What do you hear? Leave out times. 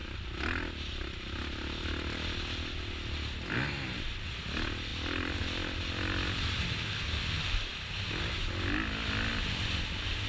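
Motocross bike engine at race pace, heard from the rider's helmet camera: the revs climb and drop over and over with throttle and gear changes. Wind rushes over the microphone throughout, with a few short knocks from the bike over bumps and landings.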